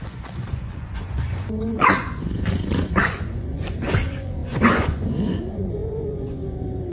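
A French bulldog giving four short, sharp barks about a second apart, with grumbling whines between them that end in one long, slightly falling whine.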